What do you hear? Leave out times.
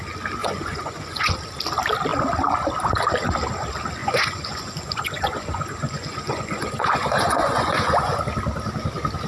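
A hand paddle dipping and pulling through river water from a small boat, with irregular splashes, dripping from the blade and occasional sharp knocks.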